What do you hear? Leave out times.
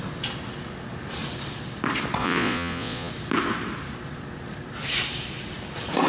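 Tennis serves in an echoing indoor hall.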